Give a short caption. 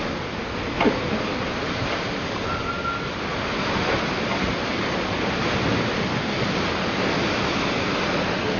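A 1952 steamship docking, heard from its stern: a steady rumbling, churning noise.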